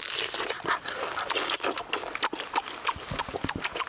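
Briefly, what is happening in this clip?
Close-up eating sounds of juicy yellow fruit: wet biting, chewing, slurping and lip-smacking, with many quick sharp clicks.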